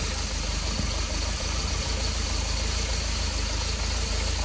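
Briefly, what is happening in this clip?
180-horsepower MerCruiser sterndrive engine running steadily at idle, out of the water on a hose hookup.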